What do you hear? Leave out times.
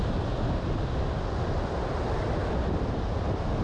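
Ocean surf washing and breaking, with wind buffeting the microphone as a steady low rumble.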